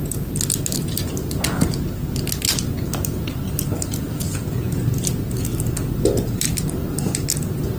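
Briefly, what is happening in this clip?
Light, irregular plastic clicks and snaps as a Transformers Masterpiece MP-39 Sunstreaker figure is handled and transformed, its parts clicking into place, with a few sharper snaps among them.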